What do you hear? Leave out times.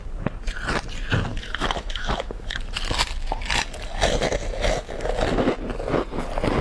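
Ice chips coated in powdered milk being bitten and chewed, a dense, continuous run of crisp cracks and crunches.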